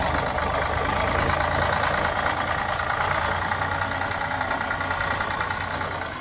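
1965 Ford 3000 tractor's three-cylinder engine idling steadily.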